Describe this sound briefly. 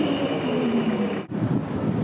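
Electric tram pulling in and braking to a stop, its traction motors whining in a tone that falls steadily as it slows, with a high steady whine above.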